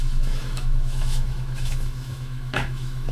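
Football trading cards being flipped through and slid against one another in the hands: a few soft, quick swishes, over a low steady electrical hum.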